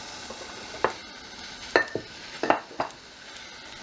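Chicken wings in oil in a stainless steel pot, sizzling lightly while they are stirred. A utensil knocks sharply against the pot five times, about one to three seconds in.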